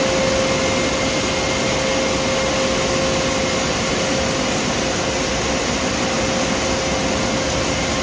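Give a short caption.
Stock Sweepers S8400 truck-mounted road sweeper working along the kerb: a steady rush of suction and gutter brush with a steady whine.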